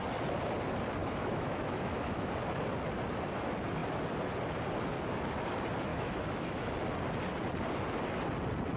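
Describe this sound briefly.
Wind rushing over the microphone of a camera mounted on a motorcycle cruising at highway speed, a loud steady rush that covers the bike's engine.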